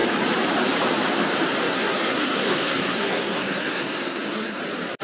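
Steady rush of a waterfall and mountain stream, an even hiss of falling water. Near the end it cuts off abruptly and a duller rushing noise takes over.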